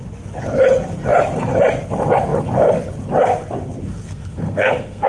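A dog barking about eight times: a run of six barks about two a second, a short pause, then two more near the end.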